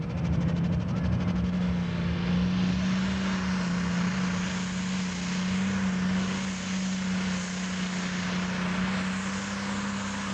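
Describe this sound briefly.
Super stock / pro stock pulling tractor's turbocharged diesel engine running flat out as it drags the sled, with a loud, steady drone.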